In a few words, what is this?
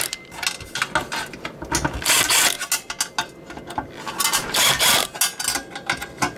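screwdriver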